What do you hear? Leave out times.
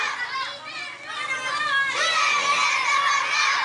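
A crowd of schoolchildren's voices raised together, calling out in two long loud stretches with a brief lull between.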